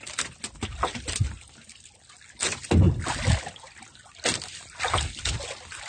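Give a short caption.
Sea water sloshing and dripping at the side of a small wooden outrigger boat while a wet fishing handline is hauled in hand over hand. Scattered knocks are heard.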